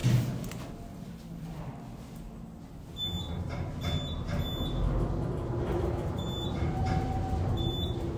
Elevator Noise - Attempt 2
Elevator ding and doors opening
closing, college, commercial-elevator, ding, door, doors, dorm-building, elevator, lift, machinery, opening